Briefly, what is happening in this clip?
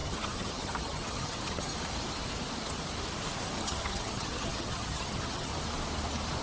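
Steady outdoor nature ambience: an even hiss with light scattered ticks, like rain falling on a surface.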